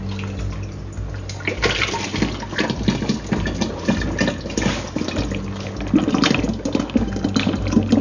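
Liquid Ultracal gypsum slurry pouring in a thick stream from a bucket into a silicone mould, with a steady gush and splatter that picks up about one and a half seconds in.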